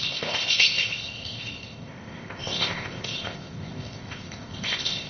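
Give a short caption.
Kitten scrambling and scratching on a corrugated-cardboard scratcher bed, claws scraping and rustling the cardboard, with a light jingling from the small toy ball it bats.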